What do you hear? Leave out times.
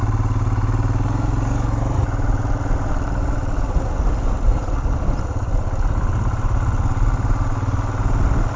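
Royal Enfield Himalayan's 411 cc single-cylinder engine running steadily as the motorcycle rides along a dirt track.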